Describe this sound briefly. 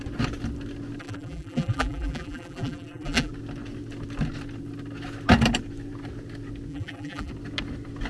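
Small clicks and rattles of thin thermostat wires being worked into a zone control board's terminals, over a steady low hum.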